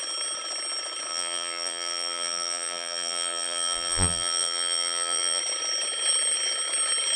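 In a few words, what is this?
alarm clock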